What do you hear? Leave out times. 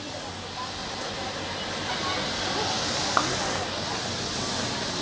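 Steady outdoor hiss with a few brief shouted calls from voices out on the field.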